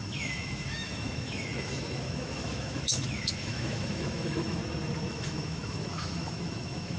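Outdoor ambience: a steady high-pitched insect drone over a low rumble, with a few short high calls that slide down in pitch and one sharp click a little over a third of the way in.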